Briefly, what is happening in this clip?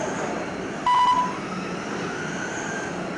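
Electric Traxxas Slash RC short-course trucks racing on a dirt oval, their motor whine rising and falling as they go around the track. Short, high beeps from the lap-timing system sound as trucks cross the line, several times, two of them close together early on.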